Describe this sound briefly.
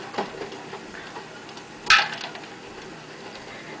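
Popcorn popping inside an electric popcorn popper with a clear plastic dome, over the machine's steady low noise.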